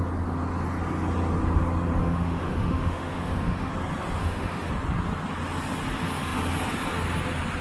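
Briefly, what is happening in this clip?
Heavy diesel earthmoving machinery running steadily under load.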